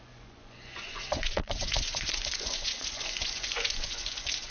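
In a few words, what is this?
water spray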